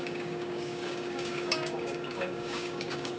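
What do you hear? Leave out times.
Inside a passenger train car.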